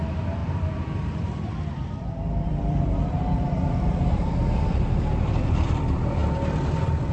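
Road traffic passing close by: a motorcycle, then a Mitsubishi light truck with its engine running, growing louder about two and a half seconds in as the truck comes past.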